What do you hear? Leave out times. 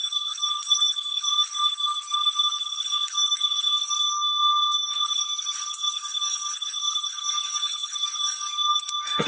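A metal hand bell shaken rapidly and continuously.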